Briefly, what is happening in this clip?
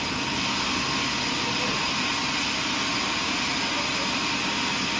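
Large vertical band sawmill running steadily with a high whine, its blade sawing through a log as it is pushed along the table.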